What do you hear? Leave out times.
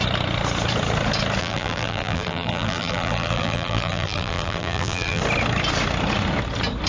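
A tractor engine running steadily, with a low even rumble that dips slightly in loudness now and then.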